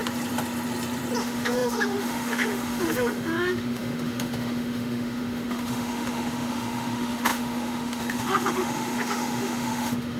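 Laing (taro leaves in coconut milk) simmering in a frying pan while a plastic slotted ladle stirs and scoops through it, over a steady hum. Faint voices come in now and then.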